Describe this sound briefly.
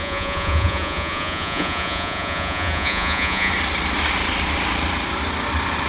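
Go-kart motor running flat out around a track, its pitch rising and falling with speed through the corners, over a steady low rumble from the kart and track, with a few short knocks.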